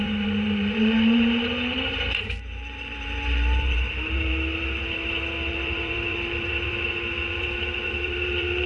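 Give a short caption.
Autocar garbage truck's diesel engine and drivetrain under way, a low rumble with a whine that climbs in pitch.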